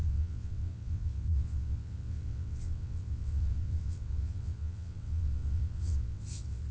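Thin metal pick scraping and lifting dry dandruff flakes off the scalp between locs: short, faint scratchy ticks, a few at a time, clustered about three seconds in and again about six seconds in, over a low steady rumble.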